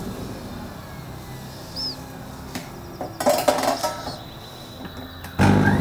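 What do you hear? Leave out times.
Clinks and knocks of handling around an electric juicer.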